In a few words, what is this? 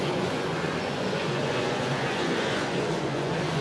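race car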